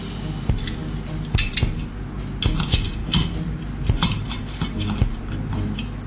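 Irregular small metallic clicks and taps of a screwdriver and tiny screws as screws are driven into a radio's metal chassis and picked up from the bench. A steady high-pitched whine runs underneath.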